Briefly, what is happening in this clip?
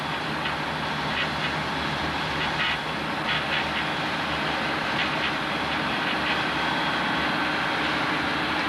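Boat engine running steadily underway, heard from inside the cabin as a continuous drone with a low hum.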